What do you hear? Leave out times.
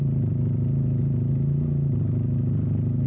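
Benelli 302S's parallel-twin engine idling steadily through a Yoshimura carbon slip-on exhaust while warming up after a cold start, heard close to the muffler.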